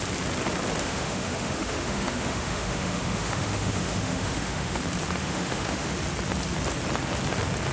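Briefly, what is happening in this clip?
Heavy typhoon rain falling steadily, a dense, even hiss of rain striking the ground and surfaces.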